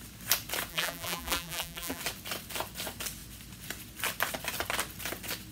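A deck of tarot cards shuffled overhand: faint, irregular clicks and flicks of cards slipping against each other, a few each second.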